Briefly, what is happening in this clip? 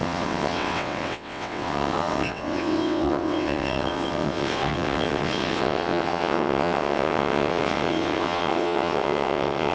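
Injection moulding machine running with a steady, loud mechanical noise and several held whining tones that come and go.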